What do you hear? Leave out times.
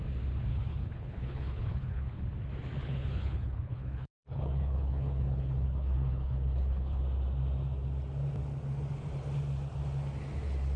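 A boat running at speed on a Yamaha 70 hp outboard.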